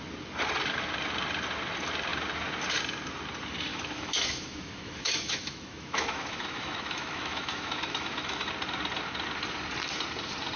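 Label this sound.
lathe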